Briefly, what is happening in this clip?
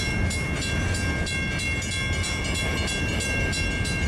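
Federal Signal mechanical crossing bells ringing in a fast, steady rhythm while a freight train of tank cars and covered hoppers rolls through the crossing, its wheels running over the rails underneath.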